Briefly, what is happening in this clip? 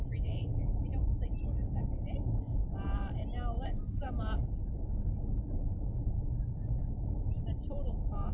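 A steady, loud low rumbling noise with faint, indistinct voices over it a few times.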